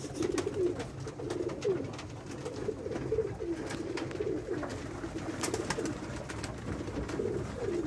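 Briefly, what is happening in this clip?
A flock of Pakistani High Flyer pigeons cooing together, a dense continuous chorus of low warbling coos, with scattered short sharp clicks.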